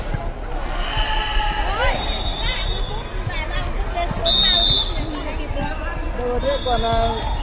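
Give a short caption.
Air volleyball rally in a gym hall: the light ball being struck, players calling out to each other, and short high squeaks scattered through.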